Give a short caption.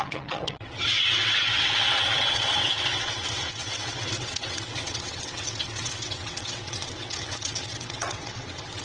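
A spoon clinking against a steel bowl of beaten egg.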